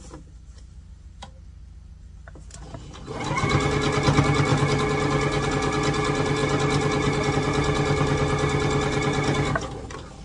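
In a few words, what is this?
sewing machine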